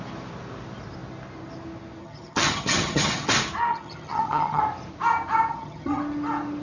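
Four loud bangs on a metal security screen door, about two and a half seconds in, then a small dog yapping repeatedly in short high-pitched barks.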